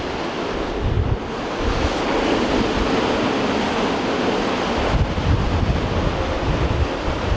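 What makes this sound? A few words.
waves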